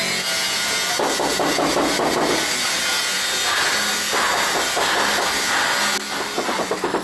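Mallet tapping a large granite wall tile to bed it into thick cement paste: quick runs of taps about one and a half seconds in, again around the middle, and a faster run near the end.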